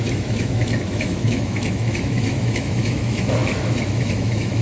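Rat rod pickup's engine idling steadily, with a sharp tick repeating about three times a second.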